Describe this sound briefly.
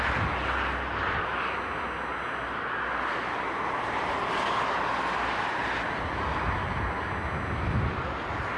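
Boeing 777-300ER's GE90 jet engines on final approach and landing.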